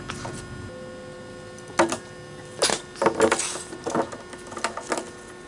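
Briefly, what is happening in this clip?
Irregular metal clinks, taps and knocks from hand tools working on an antique Ford Model TT cast-iron screw jack.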